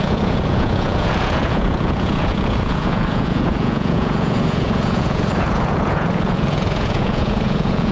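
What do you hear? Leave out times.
18 hp super kart's engine running under way, heard from a camera mounted on the kart, its note staying fairly steady with only small rises and falls.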